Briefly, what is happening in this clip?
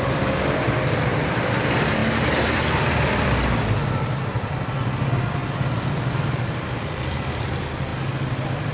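Street traffic of motorcycle tricycles, jeepneys and cars.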